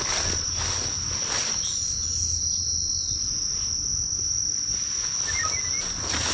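Insects trilling in one high, unbroken tone, with a few scuffing steps at the start and again near the end.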